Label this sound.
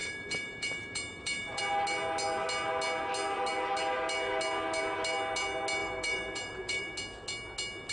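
train horn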